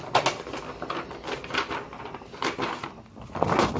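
Sheet of printed paper rustling and crinkling as it is picked up and handled, a scatter of short, irregular crackles.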